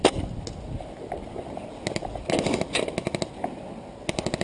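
Airsoft electric guns firing short full-auto bursts of rapid, clicking shots, about halfway through and again near the end. A single loud sharp crack comes just after the start.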